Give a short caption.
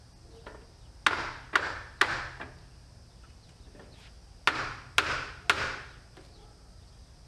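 Hammer blows on a wooden block held against a steel rack frame, knocking apart the frame members whose welds have been ground out.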